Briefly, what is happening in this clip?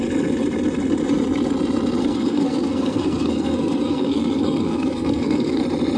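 Motor and gear drivetrain of a Traxxas TRX-4 RC crawler running steadily at crawling speed, a continuous hum.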